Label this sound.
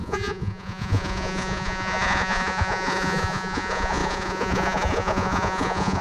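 train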